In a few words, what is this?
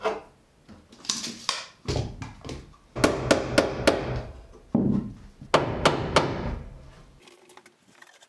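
drill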